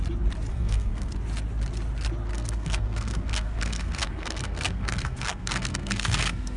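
Chain-link fence clinking and rattling in a quick run of sharp clicks as a cat scrambles over its top rail and grips the wire mesh. This runs over a steady low outdoor rumble.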